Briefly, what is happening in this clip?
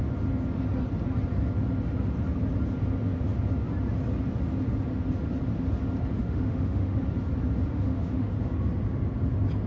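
Steady low rumble and rushing noise inside the cabin of the Shanghai maglev train cruising at about 415 km/h.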